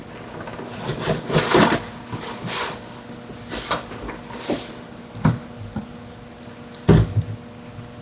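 Clattering and knocking of objects being handled and set down at a desk, with a loudest single sharp knock about seven seconds in, over a faint steady electrical hum.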